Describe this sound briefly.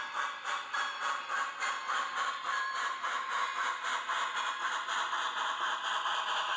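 Model C&O H-8 2-6-6-6 Allegheny steam locomotive's sound unit chuffing as it pulls away, the chuffs quickening until they blur into a steady rush, with the rattle and clatter of the model tank cars rolling over the track.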